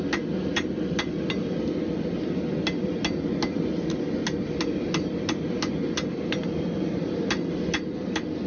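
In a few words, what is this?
hammer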